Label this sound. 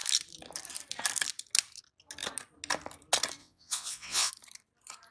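utility knife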